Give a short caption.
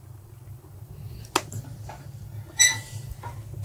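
Split logs burning in a wood-fired sauna stove's firebox: a low steady rumble with a few sharp crackles and pops.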